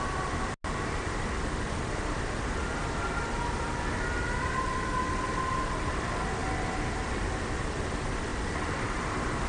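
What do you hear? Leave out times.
Steady low background noise with a few faint tones drifting in and out.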